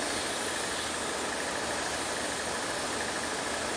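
R134a refrigerant hissing steadily out of the charging hose as it is purged of air, over a car engine idling.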